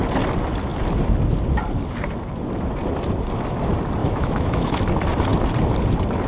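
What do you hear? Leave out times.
Wind buffeting a helmet-mounted action camera's microphone as a mountain bike runs fast down a dry dirt trail, with a steady rumble of tyres on dirt. Several brief sharp clicks and knocks from the bike break through now and then.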